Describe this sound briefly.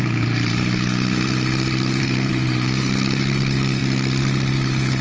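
An old farm tractor's engine running steadily under load as it pulls a weight-transfer sled.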